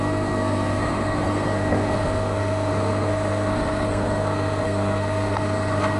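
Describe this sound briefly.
Steady electrical hum made of several constant tones.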